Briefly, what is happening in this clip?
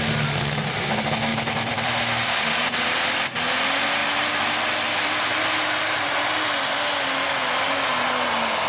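Pro Stock pulling tractor's turbocharged diesel engine at full power, pulling a weight-transfer sled.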